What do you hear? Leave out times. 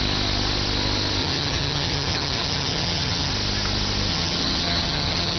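Steady electrical hum and hiss from an open public-address system, with a constant high-pitched buzz over it.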